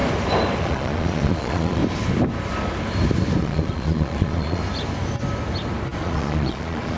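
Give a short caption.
Demolition excavators working: diesel engines running under a steady rumble while broken concrete and metal crunch and clatter.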